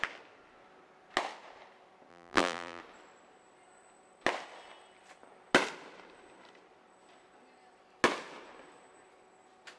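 Aerial firework shells bursting: about eight sharp bangs spaced one to two and a half seconds apart, each trailing off in an echo.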